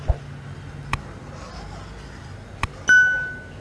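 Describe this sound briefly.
Steel spatula knocking against a steel kadai while stirring milk: a few sharp metallic clinks.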